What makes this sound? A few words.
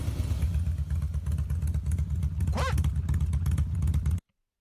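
motorcycle engine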